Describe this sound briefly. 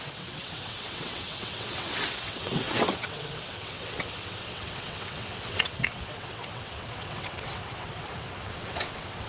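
People walking through forest undergrowth: irregular footsteps, scuffs and snapping of brush over a steady background hiss.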